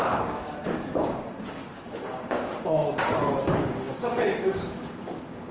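Several sharp knocks of a cricket ball striking bat and netting in a large indoor practice hall, with people talking between them.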